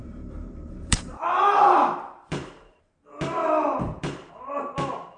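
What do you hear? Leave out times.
A low steady drone.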